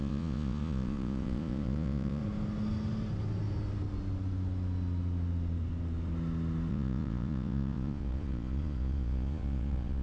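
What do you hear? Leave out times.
2022 Yamaha XSR900's three-cylinder engine through its stock exhaust under way, revs rising and falling with a series of gear changes, over steady wind rush.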